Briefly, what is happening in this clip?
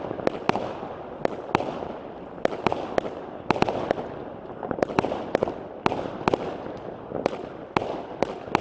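A consumer fireworks battery firing shot after shot.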